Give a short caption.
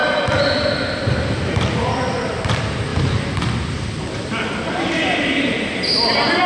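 A basketball bouncing on a hardwood gym floor during play, with players' voices calling out, all echoing in a large gym.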